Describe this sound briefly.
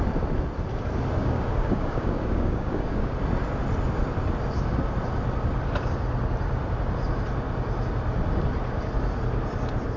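Motorcycle engine running with steady wind and road noise on the bike-mounted camera's microphone, the Kawasaki Versys 650 parallel twin carrying the camera.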